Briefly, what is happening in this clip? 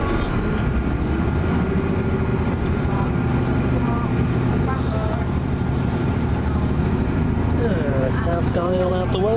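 Interior of a ScotRail Class 158 diesel multiple unit running at speed: steady underfloor diesel engine drone and wheel-on-rail rumble.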